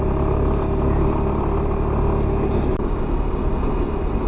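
Suzuki Burgman 400 maxi-scooter riding along: its single-cylinder engine drones steadily under way, mixed with the rush of wind on the rider's microphone. A faint steady tone in the drone fades out about halfway through.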